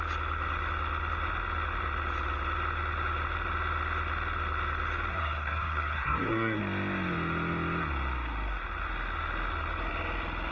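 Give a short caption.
Dirt bike engine idling steadily close to the microphone.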